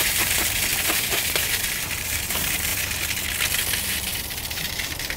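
Water just misted onto hot smoked beef ribs sizzling and crackling on the grate of an open Big Green Egg kamado grill, slowly dying away.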